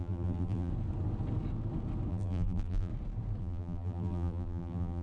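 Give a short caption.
Steady low rumble of a car's engine and tyres on the road, heard inside the cabin while driving, with a few faint ticks.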